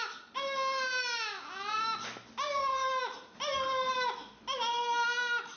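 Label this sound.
baby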